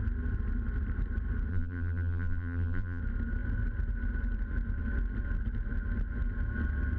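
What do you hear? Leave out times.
Snowmobile engine running steadily at speed, heard close up from the machine's own hood, with a deep rumble from the drive.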